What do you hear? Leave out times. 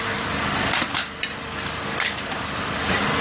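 A metal ladle and spatula clanking and scraping against a huge wok as a cook stir-fries rice vermicelli. The clanks come in irregular strokes, about a dozen of them, over a steady hiss.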